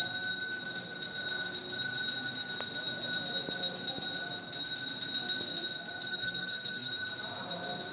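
A temple bell ringing rapidly and without pause, its clear high tones held steady throughout, as is done during the deeparadhanai lamp-waving ritual.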